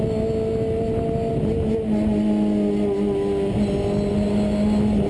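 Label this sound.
race car engine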